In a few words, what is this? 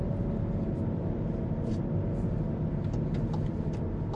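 car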